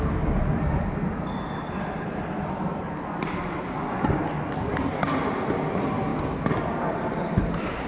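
Background chatter in a sports hall, with scattered sharp taps from about three and a half seconds in: badminton rackets striking shuttlecocks during wheelchair badminton play.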